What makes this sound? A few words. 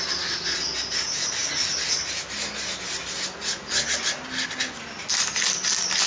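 paintbrush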